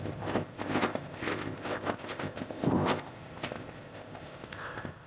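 Bags of salt being handled and set down on a loaded hammock: irregular rustling and scraping with a few louder soft knocks in the middle.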